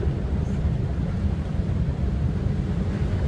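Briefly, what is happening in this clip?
Steady low rumble inside a vehicle's cabin as it drives through shallow flood water.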